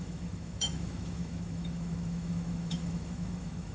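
Two light clinks of a metal utensil against a dessert plate, a sharper one about a second in and a fainter one near three seconds, over a steady low hum.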